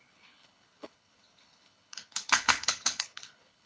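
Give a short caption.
Quick runs of small, sharp metal clicks and taps from a steel pick and pins against a brass pin-tumbler lock cylinder as it is taken apart.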